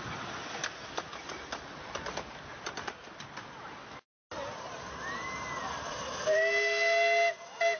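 Miniature steam locomotive running past on the track with clicking of wheels on the rails, then its steam whistle gives one loud blast of about a second, several notes sounding together as a chord, followed by a short second toot near the end.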